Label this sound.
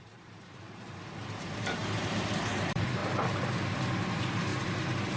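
spatula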